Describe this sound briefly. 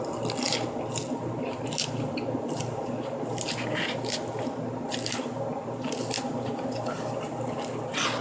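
Eating a crisp lettuce salad: a fork stabbing into the leaves and clicking against the plate, with crunchy chewing.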